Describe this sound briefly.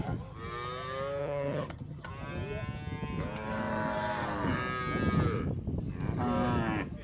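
A pen full of cattle and calves mooing and bawling, many overlapping calls one after another with hardly a pause.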